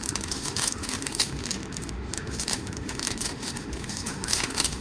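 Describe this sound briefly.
Foil wrapper of a baseball card pack crinkling and crackling as it is torn open by hand.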